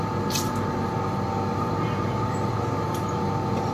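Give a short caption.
A steady hum with a few faint, short clicks scattered through it.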